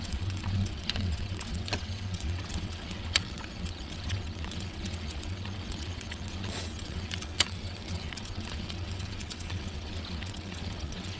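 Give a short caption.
Steady low wind rumble and road noise from riding along a road at speed.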